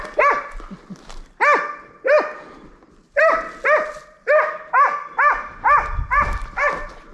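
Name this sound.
dog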